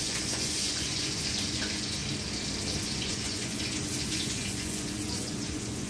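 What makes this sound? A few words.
frying food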